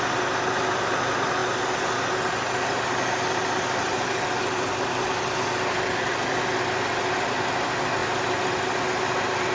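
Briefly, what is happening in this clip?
Chevrolet Aveo's E-TEC II 16-valve four-cylinder engine idling steadily with the air conditioning on, holding its idle instead of stalling.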